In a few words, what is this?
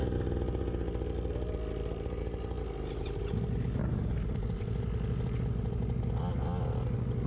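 dirt bike engine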